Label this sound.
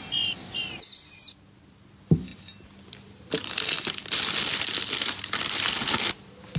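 food preparation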